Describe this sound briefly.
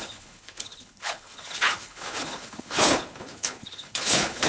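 Clothes rustling, with soft thumps and shuffling, as a man strips off his shirt and trousers; a string of short, uneven rustles and bumps.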